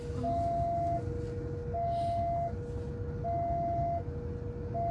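Railway level-crossing warning alarm sounding its two-tone signal, a higher and a lower note alternating about every three-quarters of a second, warning that a train is approaching. Under it is the low rumble of idling traffic heard from inside a car.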